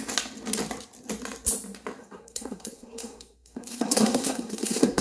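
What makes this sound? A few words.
magnetic tiles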